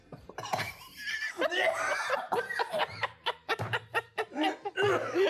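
Men laughing hard in rapid, breathy bursts, starting about half a second in.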